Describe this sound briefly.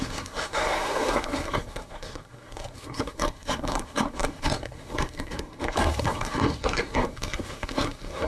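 Plastic blister packaging and its paper backing being torn and crinkled by hand, a run of crackles and snaps.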